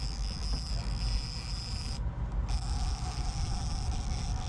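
Big-game trolling reel screaming as a hooked fish strips line against the drag, a high buzzing whine. It cuts out for about half a second two seconds in, then starts again. Under it runs the low rumble of the boat's engine.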